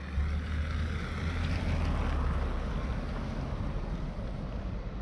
Soundscapes > Urban
Car with studded tires recorded on phone